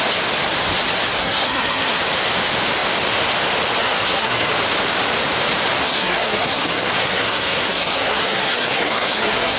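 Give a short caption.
Black Sea waves breaking along the shore: a steady, even rush of surf.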